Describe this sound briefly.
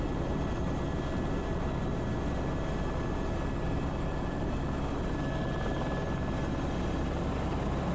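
Airbus H125 (AS350 B3) single-engine helicopter running, heard from inside the cockpit: a steady fast low rotor beat under a constant turbine whine.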